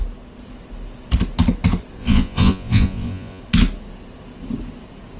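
Computer keyboard keystrokes, short clicks in small irregular groups, with one louder keystroke a little after three seconds in.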